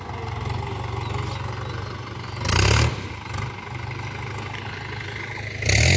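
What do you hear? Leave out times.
Mahindra tractor's diesel engine working under load as it pulls a cultivator through the soil, its note rising and falling.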